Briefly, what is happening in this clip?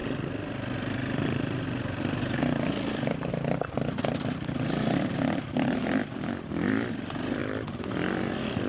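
KTM 525 dirt bike's single-cylinder four-stroke engine running under changing throttle while riding a dirt and rocky trail.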